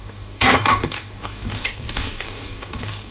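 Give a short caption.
Close-miked eating by hand: fingers squelching and mixing rice with curry, and chewing with wet mouth sounds, heard as irregular sharp clicks and squishes.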